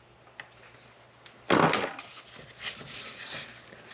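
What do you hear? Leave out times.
Clicks and knocks of hard plastic line-trimmer head parts and tools being handled on a workbench.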